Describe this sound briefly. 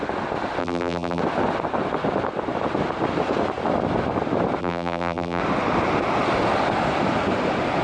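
Small waves breaking and washing up a sandy beach in a steady rush of surf, with wind buffeting the microphone.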